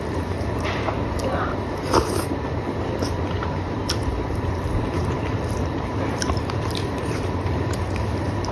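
Close-up eating sounds: a person chewing a mouthful of rice and curry, with soft wet mouth clicks and smacks scattered through and one sharper click about two seconds in. A steady low hum runs underneath.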